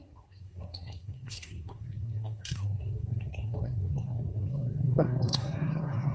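Close-up wet chewing and smacking of a person eating a handful of rice and dressed greens, with a few sharp mouth clicks. Underneath is a low, steady rumble that swells from about four and a half seconds in.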